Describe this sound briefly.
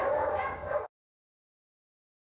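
Many kennelled dogs at a dog pound barking and howling together in a dense din. The sound cuts off abruptly several times.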